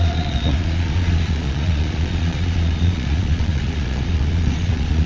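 Steady running noise of a passenger train heard from its open doorway: a low rumble with wheel and track noise, and wind buffeting the microphone.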